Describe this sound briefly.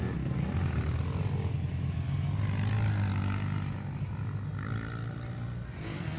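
Off-road dirt bikes racing past on a dirt track, their engines revving up and down again and again as the riders work the throttle, over a steady low engine hum.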